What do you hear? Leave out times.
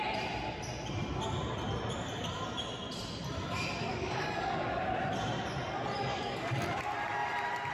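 A basketball bouncing on a hardwood gym floor during play, with spectators talking, in a gymnasium.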